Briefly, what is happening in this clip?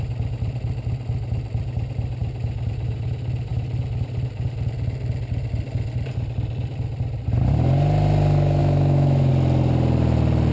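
1968 Triumph Bonneville's 650 cc parallel-twin engine.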